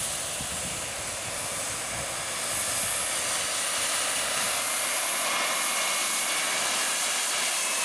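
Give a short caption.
Radio-controlled model jet's engine at full power.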